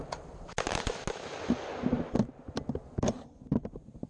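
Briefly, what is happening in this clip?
Rifle gunfire from an AR-style rifle.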